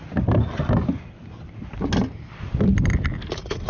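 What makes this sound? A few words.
handling noise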